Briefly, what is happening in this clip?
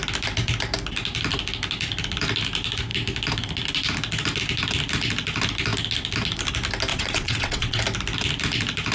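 Fast, continuous typing on a polycarbonate-case TGR Alice mechanical keyboard: a dense, steady stream of key clacks.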